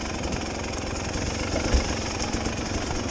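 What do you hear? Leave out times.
Dirt bike engine running close up as the bike is ridden along a rough woodland trail, with a few short knocks along the way.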